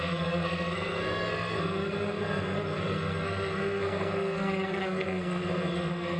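DJI Phantom quadcopter's electric motors and propellers whirring steadily in flight, with a slight shift in pitch about one and a half seconds in as it manoeuvres.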